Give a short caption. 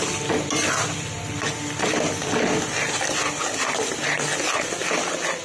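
A metal spoon stirring and scraping around a metal kadai in irregular strokes, through bubbling, lightly sizzling jaggery syrup cooked with spices in mustard oil.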